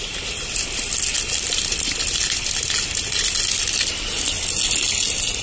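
Water jet from a garden hose spray nozzle splashing onto the soil and leaves around a small shrub, a steady hiss with faint spattering.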